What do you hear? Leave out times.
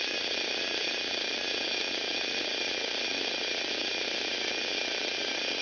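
Small electric motor driving the plastic gear train of a motorized Lego Technic 8258 Duty Wrecker, running steadily: a high whine over a fine, even clatter of gear teeth.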